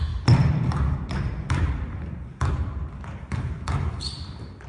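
Basketball being dribbled on a wooden gym floor, a run of bounces about two to three a second, with a few short sneaker squeaks on the court.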